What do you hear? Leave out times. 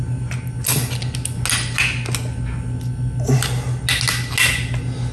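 Pliers and an adjustable wrench clicking and clinking against a brass pressure-washer fitting as it is gripped and tightened by hand, in sharp irregular clicks. A steady low hum runs underneath.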